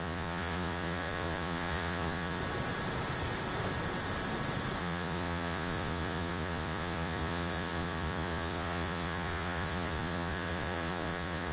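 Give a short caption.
Wind rushing over the onboard camera of an FX-61 Phantom flying wing, with the steady whine of its NTM 2836 brushless motor and 10x5 propeller.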